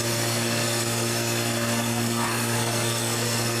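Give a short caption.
Mazak VTC 20 B vertical machining centre running without cutting, a steady low hum with a hiss as the spindle head moves through its travel.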